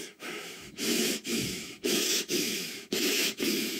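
A man breathing hard and fast close to a headset microphone, quick noisy breaths at roughly two a second, catching his breath after shouting.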